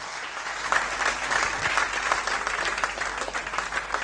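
Audience applauding: many hands clapping, a little stronger from about half a second in.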